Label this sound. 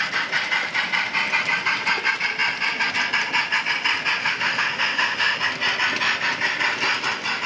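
steam locomotive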